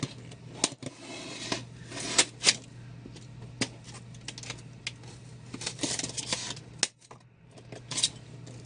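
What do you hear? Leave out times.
Styrofoam packing and a cardboard box being handled and turned over: scattered light knocks, clicks and scrapes, over a steady low hum.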